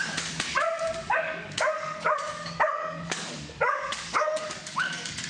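A 10-week-old puppy in harness, held back on the leash and lunging toward a tug, barks in a string of about nine high-pitched yips, each starting with a quick upward yelp. It is frustration barking while restrained, as happens in early bite-work drive building.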